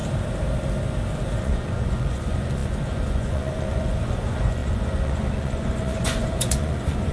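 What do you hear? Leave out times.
Cabin noise inside the Shanghai maglev train accelerating past 200 km/h: a steady low rumble, with a faint tone that slowly rises in pitch as the speed builds.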